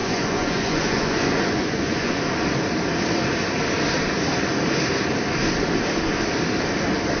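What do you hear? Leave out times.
Steam locomotive sounds from a GWR 94xx large pannier tank working slowly around the yard: a steady hiss and rumble of steam.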